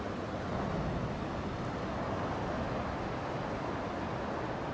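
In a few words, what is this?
ocean waves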